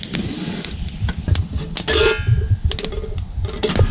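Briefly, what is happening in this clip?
Small wood campfire crackling with scattered sharp pops.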